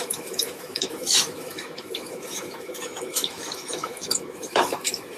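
Apple hand pies frying in hot oil in a saucepan: a steady sizzle with many small pops and crackles. A few louder clicks come as metal tongs turn the pies, the loudest about four and a half seconds in and more near the end.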